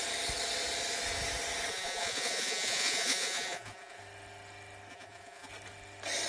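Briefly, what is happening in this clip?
Pressure washer spraying snow foam through a foam lance: the pump motor's steady whine under the hiss of the spray.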